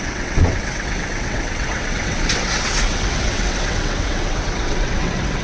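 A car engine running steadily at idle, with one sharp thump about half a second in.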